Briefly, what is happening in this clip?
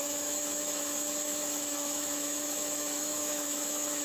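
Vitamix blender running steadily while blending a liquid fruit smoothie, its motor holding one even pitch throughout.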